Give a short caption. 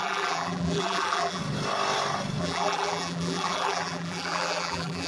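Corn grinding machine driven by a 6.5 hp petrol engine, running loudly as dried corn kernels are fed into its hopper.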